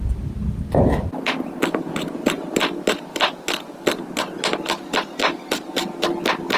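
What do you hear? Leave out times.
Steel cleaver chopping stacked red chillies on a wooden cutting board. A few separate knocks come first.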